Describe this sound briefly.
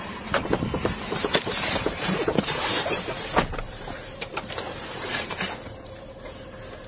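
Rustling and clicking of a body-worn camera rubbing on a police officer's uniform as he walks and climbs into a patrol car, with knocks from handling the door and seat.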